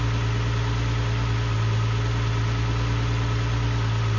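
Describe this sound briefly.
Car engine idling steadily, heard in the engine bay, with a constant hum and no change in speed.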